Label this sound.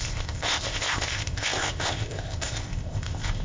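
foil wrapper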